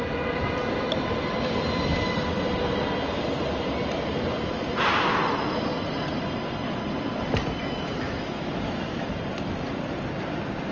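Light-rail tram running past close by on its tracks, over steady rushing noise from riding alongside. A thin whine fades out over the first few seconds, and a short hiss comes about five seconds in.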